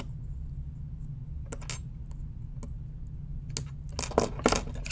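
Flush cutters snipping the wire leads of ceramic capacitors on a circuit board: a few separate sharp clicks, then a louder cluster of clicks and clatter near the end.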